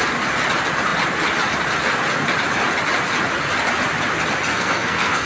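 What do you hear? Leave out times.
Muddy floodwater rushing down a street, a steady, even rush of water.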